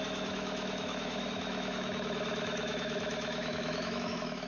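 Volkswagen TDI turbodiesel engine idling steadily with a regular low knock, running for the first time with its injection pump timing not yet dialed in.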